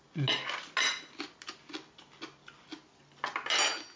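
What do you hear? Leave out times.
Metal fork and spoon clinking and scraping against a plate during a meal.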